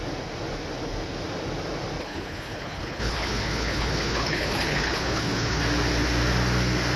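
Steady road and rain noise heard from inside a moving car in a downpour. About three seconds in it cuts to a louder rushing noise with a low engine hum under it.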